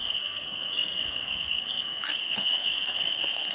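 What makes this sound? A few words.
crickets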